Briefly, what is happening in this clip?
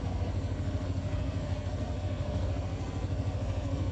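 A small river fishing boat's engine running steadily, with a rapid, even beat.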